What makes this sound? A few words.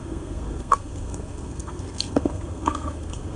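chalk eating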